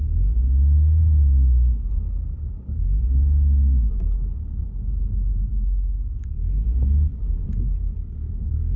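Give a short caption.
Volkswagen T6 California 4Motion van driving through deep snow, heard from a camera mounted outside the van: a loud, heavy low rumble, with the engine note swelling up and falling back again several times.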